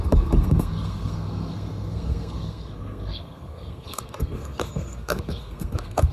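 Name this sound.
knocking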